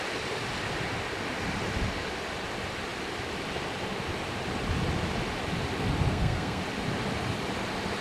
Soundscapes > Nature
Small waves on beach on a windy day
Tascam DR-60 LOM Uši Pro (pair)
beach, wave, waves, sea, shore, coast